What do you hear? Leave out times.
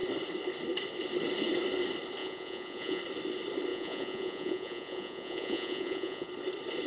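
Water sloshing and splashing as a herd of African elephants wades and rolls in a waterhole, uneven in loudness, over a steady hum.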